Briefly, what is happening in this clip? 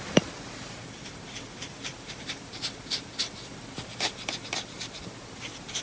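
Paintbrush working in a clear plastic watercolour palette.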